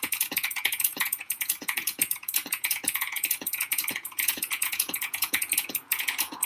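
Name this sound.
mechanical keyboard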